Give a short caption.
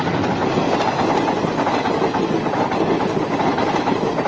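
Diesel-hauled passenger train passing close by, its wheels rumbling and clattering on the rails.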